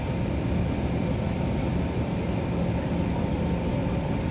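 Iveco Crossway bus on the move, heard from inside the passenger cabin: a steady drone of engine and tyre noise with a low rumble and a faint steady hum.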